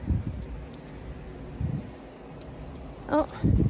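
Three dull low thumps of footsteps and handling of a hand-held phone while a dog is walked through a metal stile on a dirt path; the last, near the end, is the loudest.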